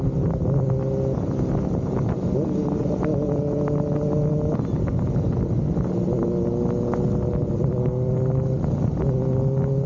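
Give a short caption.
Kawasaki ZX-4RR's 399 cc inline-four engine running under way, its pitch climbing and dropping back several times as the throttle is worked, over steady wind and road noise.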